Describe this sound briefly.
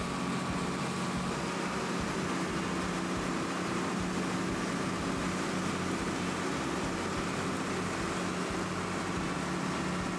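Steady engine drone of a small passenger ferry under way, holding one even low pitch, over a constant rush of wind and water.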